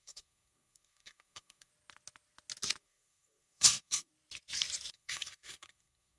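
Handling noise from gloved hands and supplies: scattered soft clicks, then a run of short crinkling rustles, loudest about three and a half seconds in.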